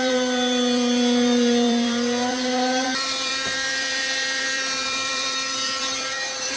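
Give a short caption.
Oscillating multi-tool cutting a hatch opening through a bulkhead, a steady buzzing whine that sags slightly in pitch under load, with a dust-extraction vacuum hose on the tool.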